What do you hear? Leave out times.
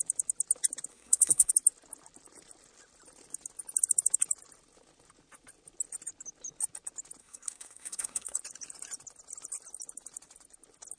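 Bat chittering.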